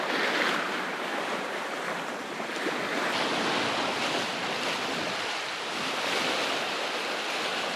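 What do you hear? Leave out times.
Wind and sea water rushing past a sailboat under sail, with wind buffeting the microphone; the rush swells and eases in long surges.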